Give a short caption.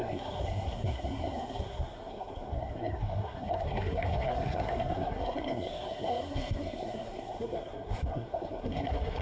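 Scuba regulator breathing heard underwater through a camera housing.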